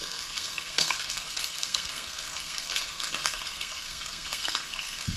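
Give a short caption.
Pieces of meat sizzling on a hot tabletop grill pan, a steady frying hiss with frequent small crackling pops.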